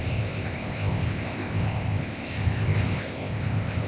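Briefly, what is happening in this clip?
Boat engine droning.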